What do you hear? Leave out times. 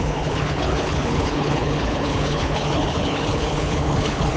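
Small fountain jets splashing into a stone-walled pool, a steady rushing of water, over a steady low mechanical hum.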